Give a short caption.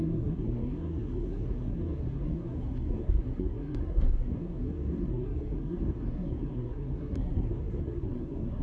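Car driving at low speed, heard from inside the cabin: a steady low rumble of engine and tyres on the road, swelling a little louder a few times.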